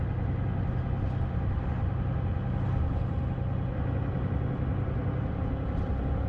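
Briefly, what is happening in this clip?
Mercedes-Benz Citaro FL bus on the move, heard from inside the passenger saloon: its 6.4-litre OM906hLA straight-six diesel runs steadily under a constant low rumble of engine and road noise.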